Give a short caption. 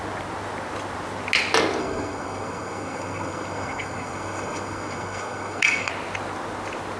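Sharp plastic clicks and snaps as gloved hands work the protective top cover off a TH5241 print head.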